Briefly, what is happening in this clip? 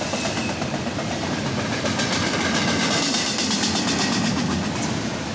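Double-stack intermodal container cars of a freight train rolling past.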